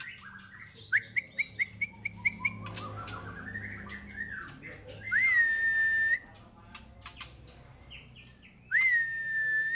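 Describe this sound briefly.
Young white-rumped shama (murai batu) calling from its cage.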